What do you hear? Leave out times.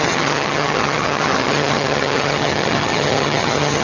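Vintage Setra Kässbohrer buses driving slowly past one after another, their diesel engines running.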